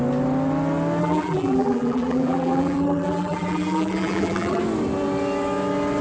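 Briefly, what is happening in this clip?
Kawasaki Ninja ZX-6R 636 inline-four engine accelerating hard from the rider's seat: the revs climb and fall back at each upshift, about four shifts.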